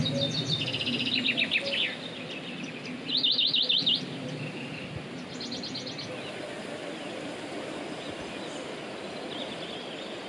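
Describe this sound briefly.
Small songbirds singing: runs of high chirps and a few quick trills over a soft outdoor background.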